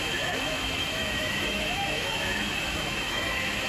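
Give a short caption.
Busy street ambience: a steady low rumble of traffic under the voices of a crowd talking around.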